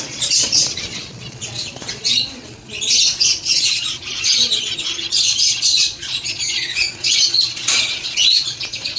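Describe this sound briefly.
A crowd of small cage birds chirping continuously in an aviary, many rapid high chirps overlapping, with scattered short clicks and knocks.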